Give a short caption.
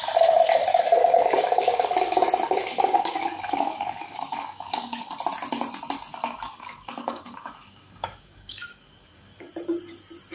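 Mountain Dew poured from a can into a glass mug. The pour rises in pitch as the glass fills, over the fizzing hiss of the carbonation, which thins out after the pour stops.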